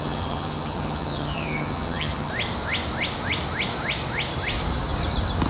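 Outdoor ambience: a steady high insect trill throughout, and a bird calling a quick run of about eight short notes in the middle. One sharp knock near the end.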